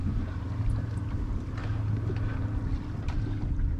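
Boat engine idling with a steady low hum while the boat holds position.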